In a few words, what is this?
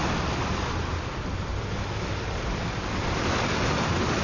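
noise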